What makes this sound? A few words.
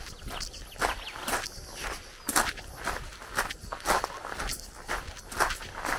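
footsteps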